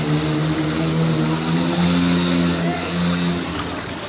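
A motor vehicle engine running with a steady hum over the hiss of heavy rain and floodwater; the hum stops near the end.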